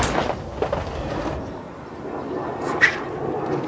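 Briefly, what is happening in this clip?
A BMX bike being ridden on a ramp.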